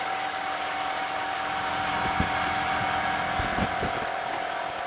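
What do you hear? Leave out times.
Air compressor running steadily, supplying air to a homemade smoke machine that is pushing smoke through a car's EVAP system. A few light knocks sound over the hum.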